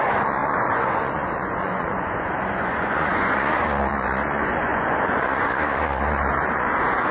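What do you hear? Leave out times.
Steam locomotives working towards the listener, a steady rushing exhaust noise that swells and eases.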